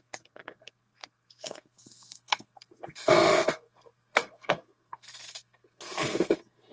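A trading card and its clear plastic sleeve being handled: scattered small clicks and taps, with two short rustling scrapes, about three and six seconds in.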